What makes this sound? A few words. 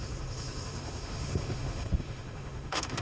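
fishing reel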